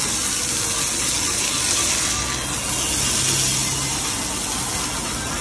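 Mozzarella-stuffed kofte patties sizzling steadily on a hot flat-top griddle, a constant hiss.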